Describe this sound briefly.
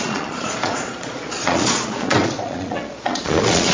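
Kakariki parakeets clambering over a wooden board: a busy run of claw scrapes and beak taps on wood, mixed with short, soft calls.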